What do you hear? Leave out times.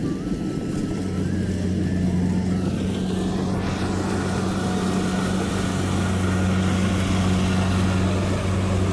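Kubota rice combine harvester's diesel engine running steadily under load with a low hum while it cuts the crop.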